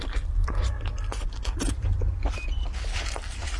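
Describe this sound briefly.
Close-up eating: crisp bites into battered fried chicken crunching irregularly, with chewing in between.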